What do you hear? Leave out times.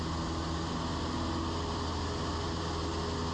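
Cessna 172's piston engine and propeller in steady cruise, heard from inside the cabin: a loud, even drone with a low hum and its overtones that holds one pitch throughout.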